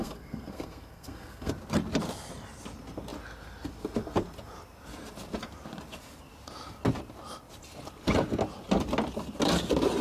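Sheet-metal access panel of an Amana package unit being worked loose and pulled off: scattered light scrapes and clicks, then a cluster of louder metal knocks and rattles near the end as the panel comes free.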